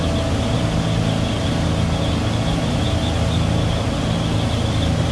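Twin Tohatsu 250 four-stroke outboard engines running steadily with the boat under way at speed, mixed with the rush of wind and water.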